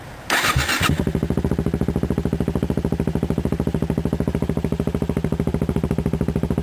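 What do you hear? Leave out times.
2009 Yamaha WR250X's 250 cc single-cylinder four-stroke engine breathing through a Delta Barrel 4 slip-on exhaust.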